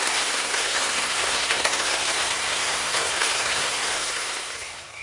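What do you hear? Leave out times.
A mass of seeds pouring out of a chute onto a pile.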